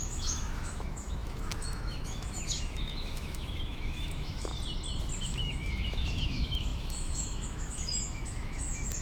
Mariborski otok, river Drava, tiny sand bay under old trees - tree branches descend, touching water surface
just after rain has stopped, slow walk